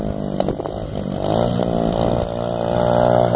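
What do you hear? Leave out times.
Dirt bike engine revving and easing off as it rides the sandy track.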